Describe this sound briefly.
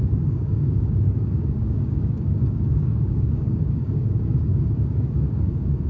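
Steady low cabin drone of an Airbus A350-900 in flight on approach: airflow over the fuselage and its Rolls-Royce Trent XWB engines, heard from inside the passenger cabin.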